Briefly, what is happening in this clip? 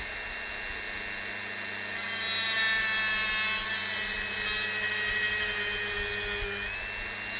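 High-speed rotary tool with a small cut-off wheel running and cutting into a plastic connector housing: a steady high whine that dips and recovers as the wheel is loaded.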